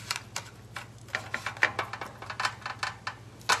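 Decoupage paper being handled and pressed down by hand: faint, irregular little crackles and taps, over a low steady hum.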